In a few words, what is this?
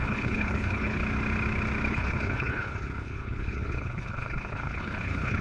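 ATV engine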